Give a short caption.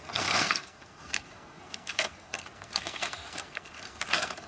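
Dry reed canes knocking and rustling as they are handled and bound with wire onto a reed wall: a run of irregular clicks and short scraping rustles.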